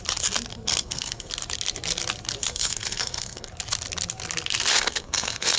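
Foil wrapper of a 2017 Donruss Optic football card pack being torn open and crinkled by hand: a quick, irregular run of crackles and rustles, busiest about four and a half seconds in.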